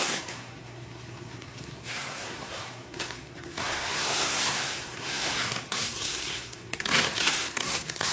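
Plastic mattress bag rustling and scraping in irregular bursts as the bagged mattress is handled, laid down and lifted back up.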